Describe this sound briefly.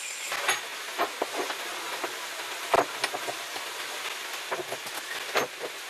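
Angle grinder with a thin cut-off disc cutting through a steel flat bar.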